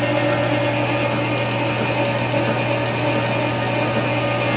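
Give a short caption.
Cisco metal lathe running under power feed while a boring bar takes a very light finishing cut inside a drive sprocket's bore.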